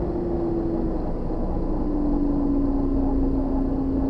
Sound effects > Objects / House appliances
portable AC unit contact mic
I recording of the portable ac in my house using a Metal Marshmallow Pro
ac, appliance, contact, industrial